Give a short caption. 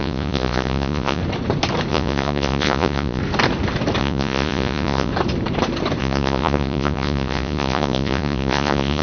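Rain falling on a tent's fabric roof and walls.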